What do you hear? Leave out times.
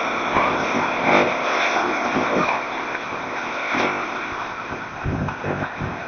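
Choppy sea water sloshing and splashing against rock and around the bow of a plastic sit-on-top kayak, picked up by a camcorder in a waterproof housing on the bow. Steady wash of water with a few sharper splashes.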